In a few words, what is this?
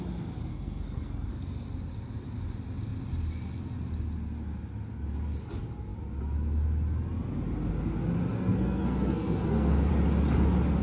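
garbage truck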